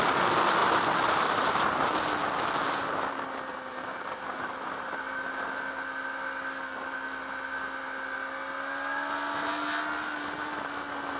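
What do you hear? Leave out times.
Yamaha R6's inline-four engine running on track, recorded on board with wind rushing over the microphone.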